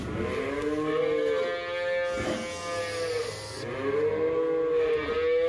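Young cattle mooing: two long, drawn-out calls one after the other, each lasting about three seconds.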